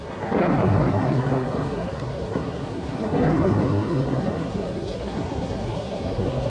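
Steady rain with two rolls of thunder, about half a second in and near three and a half seconds in, each swelling suddenly and slowly dying away.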